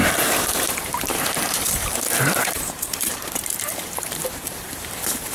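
Water splashing and dripping as a trapped muskrat is pulled out of the water, with scattered sharp clicks and snaps of handling.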